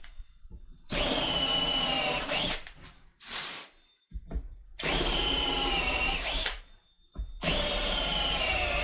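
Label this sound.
cordless drill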